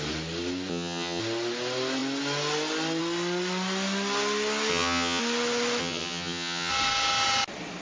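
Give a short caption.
Triumph Tiger 1050's inline three-cylinder engine on a roller dyno making a full-throttle pull.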